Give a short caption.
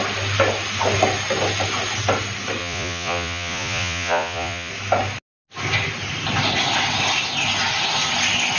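Browned onions and chopped tomato sizzling in butter in a pan, stirred with a spatula that scrapes and clicks against the pan.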